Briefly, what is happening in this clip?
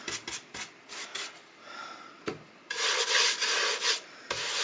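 Bristle paintbrush stroking milk paint onto a wooden tray: a run of short scratchy strokes.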